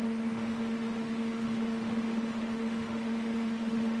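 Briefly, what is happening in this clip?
Steady hum of a kitchen appliance's motor or fan running, with one low pitched tone and a faint regular pulsing beneath it.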